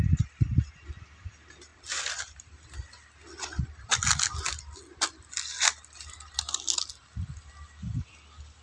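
Irregular crunching and rustling noises, thickest in the middle, followed by a few soft low thumps.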